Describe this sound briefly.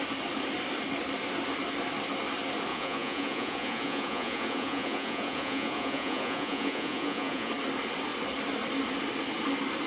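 Countertop blender running steadily, puréeing hot pepper and onion, with a constant motor hum.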